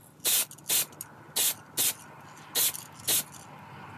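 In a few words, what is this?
spray paint can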